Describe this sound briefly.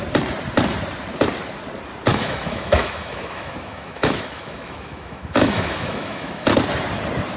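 Aerial firework shells bursting in a display.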